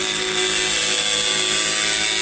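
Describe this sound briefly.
Small rotor spinning on top of a pancake coil, a steady mechanical whir made of several humming tones over a high hiss.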